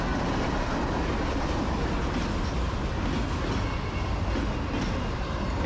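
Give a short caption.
Freight cars of a long train rolling past close by: a steady rumble of steel wheels on rail, with the clickety-clack of wheels passing over rail joints.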